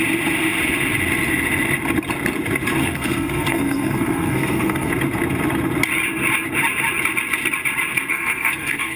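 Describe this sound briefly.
Modified race car's V8 engine running hard, heard from inside the cockpit.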